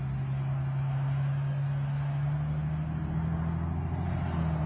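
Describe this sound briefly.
Moving car's engine and road noise: a steady low drone with tyre hiss.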